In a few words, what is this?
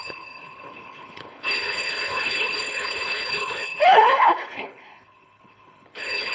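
telephone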